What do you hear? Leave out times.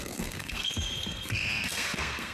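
Floorball play on an indoor court: a series of sharp knocks of the stick on the hollow plastic ball and the floor.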